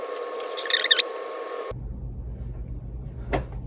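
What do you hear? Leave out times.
Hands working through hair and setting bobby pins.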